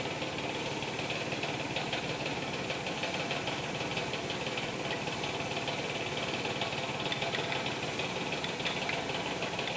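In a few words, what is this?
machine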